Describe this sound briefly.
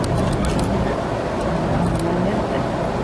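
Steady road and engine noise inside a car cruising on a highway, with indistinct talk running underneath.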